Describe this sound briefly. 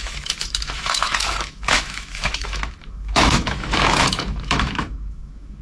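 Plastic toy guns clattering and knocking against one another as they are handled and laid into a box full of toy weapons.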